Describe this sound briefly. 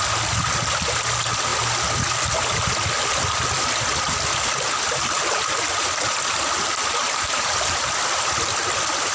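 Water flowing steadily along a concrete irrigation channel, a continuous even trickling rush.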